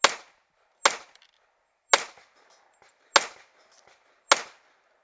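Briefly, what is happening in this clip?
A handgun fired about sixteen single shots at a slow, steady pace.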